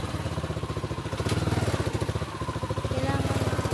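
Small motorcycle engine idling nearby with a fast, even putter that holds steady throughout.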